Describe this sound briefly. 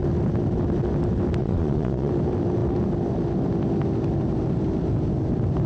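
Skater catamaran powerboat's engines running at speed with a loud, steady drone, mixed with wind buffeting the microphone.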